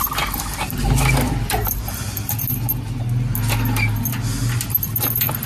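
A bunch of keys jangling and clinking against a padlock as it is unlocked, in many small irregular clicks, over a low steady hum.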